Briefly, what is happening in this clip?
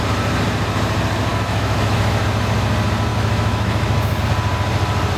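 Class 66 diesel-electric locomotive's two-stroke V12 engine running under load as it pulls away with a heavy freight train of about 3,700 tonnes: a steady low drone.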